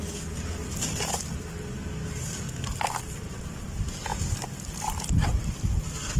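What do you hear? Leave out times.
Hands crumbling soft, dusty chunks of red dirt into a basin of water.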